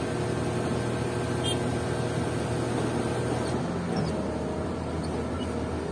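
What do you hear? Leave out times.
Caterpillar 120K motor grader's diesel engine running steadily while the blade is lowered with the hydraulic control levers.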